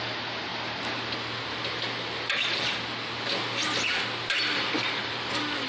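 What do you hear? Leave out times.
Irregular metal clanks and sharp knocks from tools against a spoked motorcycle wheel rim while a tire bead is worked on a tire-changing machine, over a steady low hum.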